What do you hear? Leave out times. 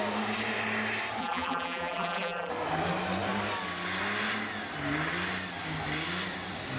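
The twin-turbo diesel engine of a 1949 Ford F1 race truck doing a burnout with its rear tyres spinning in clouds of smoke.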